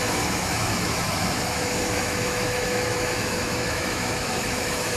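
Gas-heated continuous conveyor fryer test-running: its gas burner and its oil-filter and oil-circulation pumps run together in a steady even roar with a faint steady hum, all running normally.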